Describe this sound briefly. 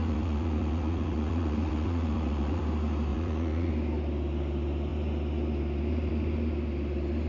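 Kubota KX121-3 mini excavator's diesel engine running steadily under hydraulic load while it digs and dumps dirt.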